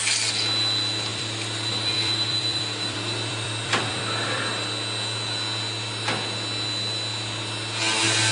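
Routech OIKOS CNC beam-processing center running between cuts: a steady hum and whine from its large circular-saw spindle and drives, with two short clicks about three and a half and six seconds in. The noise grows louder again near the end.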